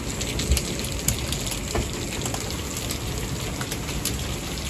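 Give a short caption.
Heavy rain mixed with hail pelting a wooden deck: a steady hiss of downpour with many sharp ticks of hailstones striking and bouncing.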